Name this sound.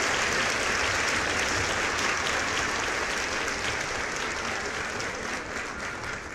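applause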